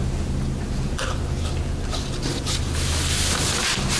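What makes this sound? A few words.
paper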